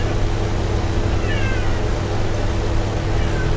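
Three faint, short animal calls sliding down in pitch, spaced roughly a second and a half apart, over a steady low hum.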